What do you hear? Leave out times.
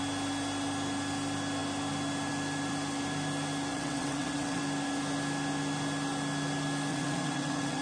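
Upholstery spray-extraction cleaner's vacuum motor running steadily as its hand-tool nozzle is worked over a fabric chair seat.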